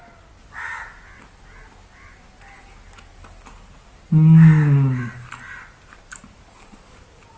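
A man chewing a piece of fried chicken, with one loud, falling 'mmm' of enjoyment about halfway through, about a second long.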